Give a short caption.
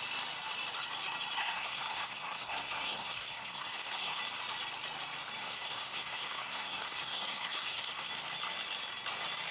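Homemade stump grinder cutting into a mulberry stump. It is an edger's Briggs & Stratton 4.5 hp vertical-shaft engine spinning a 10-inch carbide-tipped saw blade on a wobble plate, and the engine drone sits under the loud, rough rattle of the blade tearing out chips.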